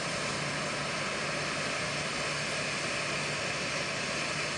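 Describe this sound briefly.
Turbine noise from a Boeing 737-800 during engine start-up: a steady, loud rush with constant whining tones that hold unchanged throughout.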